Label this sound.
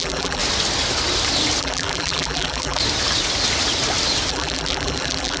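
ambience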